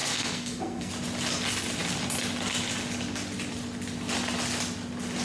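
Clear plastic Lego parts bag rustling and crinkling in the hands in irregular bursts, the loudest about a third of half a second in, over a faint steady low hum.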